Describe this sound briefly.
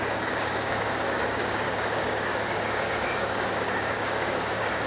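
A heavy truck's engine running steadily.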